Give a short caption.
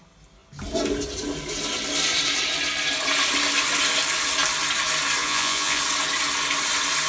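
Tankless American Standard 1.6 gpf toilet flushing through its chrome flushometer valve.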